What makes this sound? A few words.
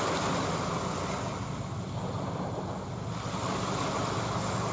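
waves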